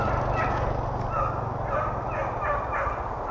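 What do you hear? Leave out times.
Footsteps crunching through dry grass and fallen leaves, over a steady low hum.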